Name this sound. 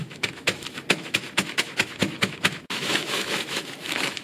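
rolling pin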